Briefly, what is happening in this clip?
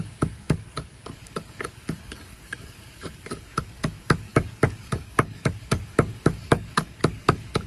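Pestle pounding salt and chili in a small ceramic bowl.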